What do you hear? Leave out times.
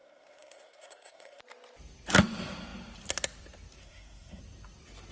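Metal clanks as a piston ring compressor sleeve is worked over a piston in an OM 460 engine block's cylinder liner.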